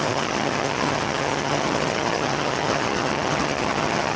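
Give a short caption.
Rushing white water of a rocky stream and waterfall, a steady, continuous rush of water.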